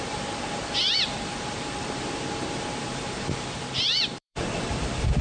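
Brambling calling twice, about three seconds apart, each a short call that rises and falls in pitch. A brief low rumble near the end.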